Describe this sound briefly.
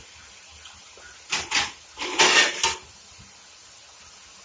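Tomato-onion masala with added water heating up in a non-stick pan over a raised flame, with a faint steady hiss.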